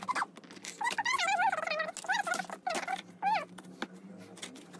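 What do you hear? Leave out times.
Hard plastic parts of a corner shelf rack clicking and knocking as blue plastic connectors are pushed into the grey shelf panels, in a scatter of short irregular clicks.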